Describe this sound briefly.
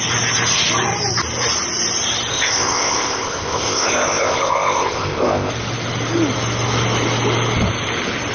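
Pressure-washer jet hissing steadily as it rinses soap off a car's bodywork and engine bay.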